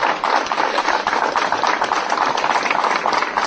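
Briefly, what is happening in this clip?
A small crowd applauding.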